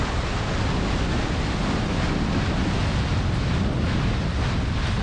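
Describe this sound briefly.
Wind buffeting the microphone over the rush of water and wake from a boat running at speed, a loud deep rumble.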